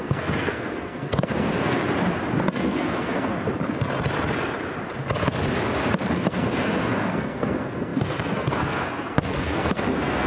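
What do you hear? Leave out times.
Aerial firework shells bursting in rapid succession, a dense, unbroken barrage of bangs and booms.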